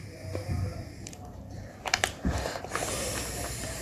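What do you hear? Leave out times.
Foil card packets being handled: faint rustling with a few short crinkles.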